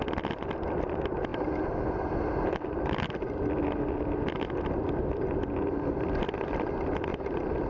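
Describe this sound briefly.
Wind rushing over the microphone of a camera on a bicycle descending a paved road at speed, with a steady road hum and frequent short knocks and rattles from bumps in the road.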